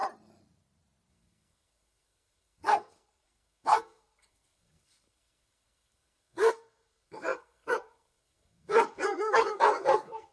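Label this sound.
dog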